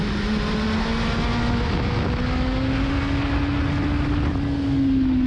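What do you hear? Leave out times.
2005 Kawasaki Z750's inline-four engine through a full carbon exhaust with the dB killer removed, heard from the bike while riding. The revs rise and fall with each upshift, settling between bends.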